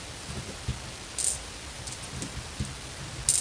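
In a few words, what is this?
lock pins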